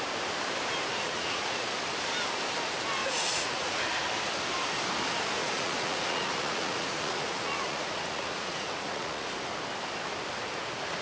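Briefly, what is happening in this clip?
Sea surf washing against a concrete tetrapod breakwater, with wind: a steady wash of noise.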